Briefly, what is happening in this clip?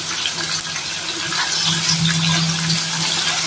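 Onions and chopped tomatoes sizzling in oil in a wok over a gas flame, with scattered pops.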